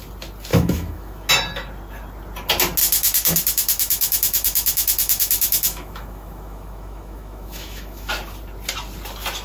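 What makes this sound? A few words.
gas stove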